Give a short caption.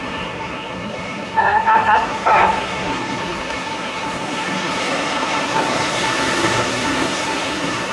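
French two-tone siren on a fire-brigade Mercedes Sprinter ambulance.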